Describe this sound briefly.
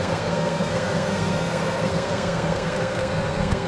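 Steady low mechanical hum with a constant drone, unchanging throughout.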